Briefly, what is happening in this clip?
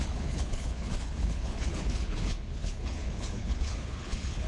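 Freight train cars rolling past: a steady low rumble and wheel clatter on the rails.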